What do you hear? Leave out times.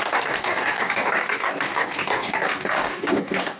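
A roomful of young children and adults applauding.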